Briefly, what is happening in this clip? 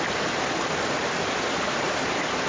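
Water of a small forest stream and waterfall rushing over rocks, a steady even rush.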